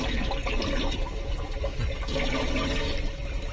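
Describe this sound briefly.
Underwater air bubbling and gurgling, rising and falling in repeated surges over a steady low rumble.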